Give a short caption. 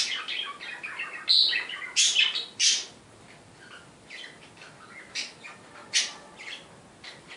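Pet parrots chirping.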